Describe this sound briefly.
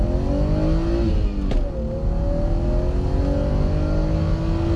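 BMW E36's straight-six engine accelerating hard under load, heard from inside the cabin.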